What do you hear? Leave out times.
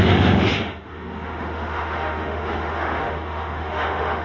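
Three aircraft in turn, each cut off abruptly.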